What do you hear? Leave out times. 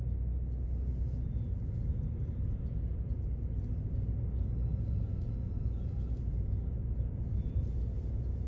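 Steady low rumble of a moving road vehicle.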